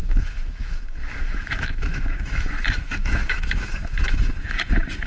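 Plastic sled sliding over snow as it is pulled along, a continuous rough scraping rumble, with wind buffeting the microphone.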